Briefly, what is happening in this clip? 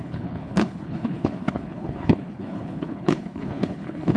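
Aerial fireworks bursting in quick, irregular succession: sharp bangs and crackles, a few louder than the rest.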